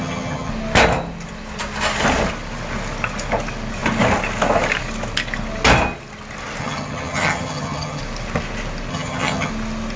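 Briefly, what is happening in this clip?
Volvo EC380 excavator's diesel engine running steadily under hydraulic load while its steel bucket scrapes and pries against slate slabs.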